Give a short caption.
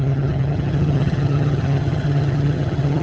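Engine of the vehicle being ridden, running steadily with a fast even pulse while moving along the road.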